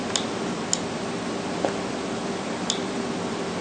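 A few faint computer mouse clicks, about four spread over the seconds, against near-silent room tone.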